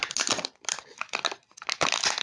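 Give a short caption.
Crackling and crinkling of Kinder Joy egg packaging handled up close: the film wrapper being unwrapped and torn, and the foil lid being peeled off the plastic half-shell.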